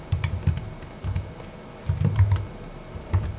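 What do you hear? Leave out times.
Typing on a computer keyboard: a run of irregular, quick keystrokes, fairly faint.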